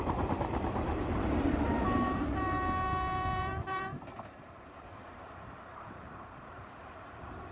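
Passenger train passing close, its wheels and coaches rumbling loudly on the track. About halfway through a multi-tone train horn sounds for roughly two seconds and cuts off. After that a quieter, steady rumble of an approaching train continues.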